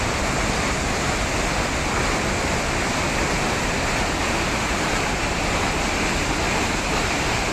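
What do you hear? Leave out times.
Floodwater pouring over a masonry dam's spillway crest and churning in white water below it: a loud, steady rush of water with deep rumble in it.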